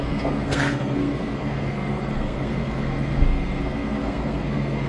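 A machine running steadily: a low, even hum over a wash of noise, with one brief sharp hiss about a second in.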